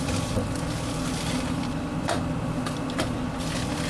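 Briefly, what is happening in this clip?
Wire balloon whisk mixing thick castella cake batter in a glass bowl: soft wet swishing.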